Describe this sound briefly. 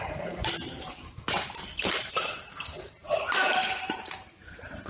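Badminton rackets striking a shuttlecock: sharp pops at irregular intervals as rallies are played.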